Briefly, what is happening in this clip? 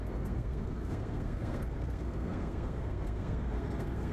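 Road noise inside a passenger van cruising on a highway: a loud, steady low rumble of engine and tyres.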